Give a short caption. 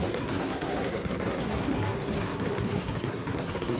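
Strings of firecrackers exploding in a continuous rapid crackle.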